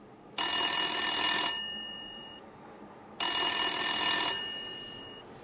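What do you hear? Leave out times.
Telephone bell ringtone of an incoming call on a mobile phone.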